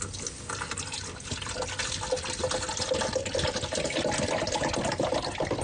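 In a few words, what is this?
water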